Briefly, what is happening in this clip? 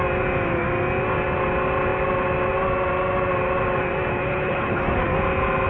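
DJI FPV drone's motors and propellers whining steadily in flight, one pitched hum with several overtones. The pitch sags briefly a couple of times.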